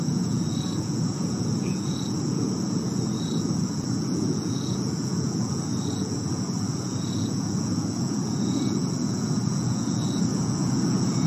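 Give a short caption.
Insects chirping.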